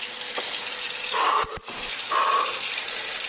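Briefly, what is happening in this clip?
Steady hiss of water.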